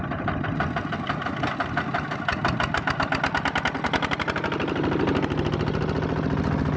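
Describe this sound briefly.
Several single-cylinder diesel walking tractors (Kubota ZT155 type) chugging steadily as they drive in a line.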